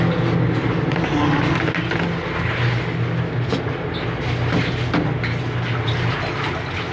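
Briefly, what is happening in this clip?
A metal ladle clinks and knocks against a steel cooking pot, several sharp strikes spread irregularly, over a steady low hum and hiss.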